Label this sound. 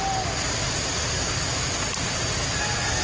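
ambient noise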